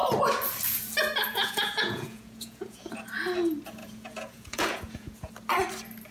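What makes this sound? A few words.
dog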